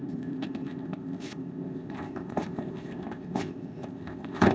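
Hands handling a plastic stencil on a sketchbook page and lifting it off: light rustling and scattered clicks, with one louder knock near the end, over a steady low hum.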